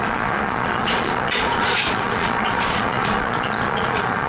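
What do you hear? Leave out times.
Aquarium filter running.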